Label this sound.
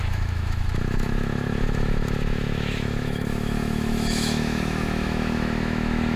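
scooter engine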